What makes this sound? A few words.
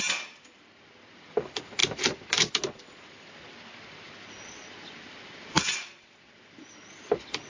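rifle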